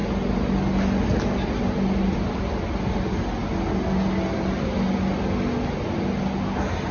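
Steady low hum of a Siemens C651 metro train standing at the platform with its doors open, one humming tone swelling and fading, over the even noise of an underground station.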